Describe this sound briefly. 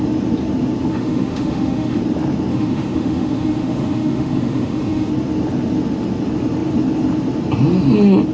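Steady low hum of a small room.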